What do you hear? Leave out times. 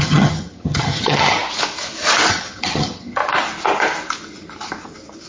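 Military ration packaging being handled and torn open by hand.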